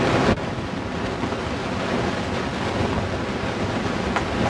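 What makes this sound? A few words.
wind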